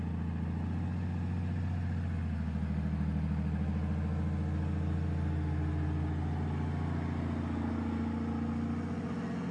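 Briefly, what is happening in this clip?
Heavy logging truck's diesel engine running, its low drone slowly rising and falling in pitch.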